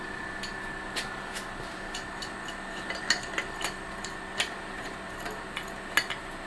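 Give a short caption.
Metal hand tools clinking against a harmonic balancer installer tool while a wrench is set on its nut.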